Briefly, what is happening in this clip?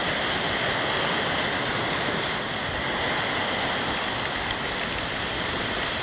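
Storm wind and rough, whitecapped lake waves breaking on the shore: a loud, steady rushing noise.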